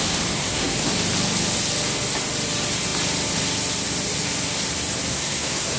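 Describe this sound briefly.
Automatic car wash running: spinning cloth brushes swishing over a car under a steady hum.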